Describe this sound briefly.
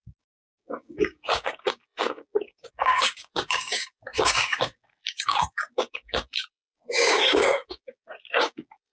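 Close-up eating sounds of instant jjajang ramen.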